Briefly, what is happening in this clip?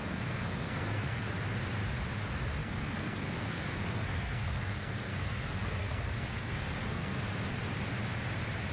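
Steady wind rush over a camera mounted outside an Aeroprakt A22 ultralight in flight, with a low engine and propeller drone underneath.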